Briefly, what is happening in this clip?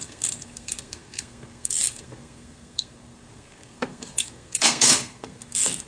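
Metal clinks and clicks of hand tools and steel studs and nuts being handled and fitted on a Harley shovelhead's aluminium crankcase, in scattered bunches.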